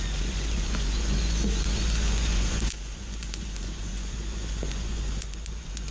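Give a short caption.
Open wood fire crackling, with frequent sharp pops from the burning branches.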